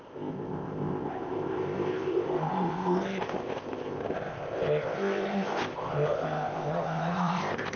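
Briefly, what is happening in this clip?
Rally car engine revving hard, its pitch climbing and falling back again and again as it accelerates and lifts off, with tyre and gravel noise underneath.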